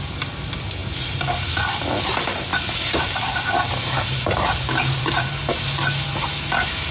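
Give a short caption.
Minced garlic sizzling in hot lard in a stainless steel wok, stirred with a spatula that scrapes and taps against the pan.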